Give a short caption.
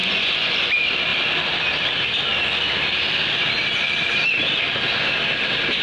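Steady background chorus of small birds chirping.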